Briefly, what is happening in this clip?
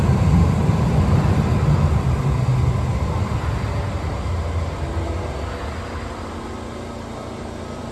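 Electric commuter train running through a station platform without stopping.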